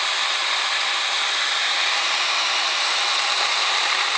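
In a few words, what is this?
angle grinder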